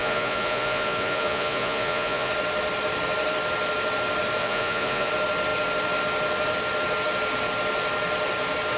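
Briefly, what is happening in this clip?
Mitsubishi RV-3SB six-axis industrial robot running as its arm moves down along the Z axis: a steady electrical whine of a few fixed tones over an even hiss.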